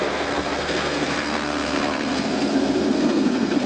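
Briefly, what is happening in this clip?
Turbine-powered Hiller helicopter flying low past with a long-line sling load, its rotor and engine running steadily. The pitch sweeps up and down as it passes back and forth, over a high steady whine.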